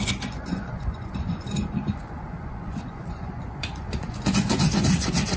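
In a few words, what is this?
knife cutting bread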